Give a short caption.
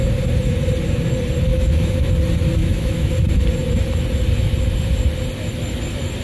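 Low rumbling outdoor background noise from a phone recording, with a faint steady hum over it.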